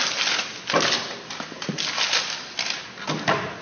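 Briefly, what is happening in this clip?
Paper crinkling and rustling, broken by several sharp knocks on school desktops, played as percussion.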